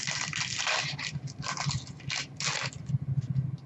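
Trading cards being handled and slid through the hands: a run of short, faint papery rustles and flicks over the first three seconds, then a few light ticks.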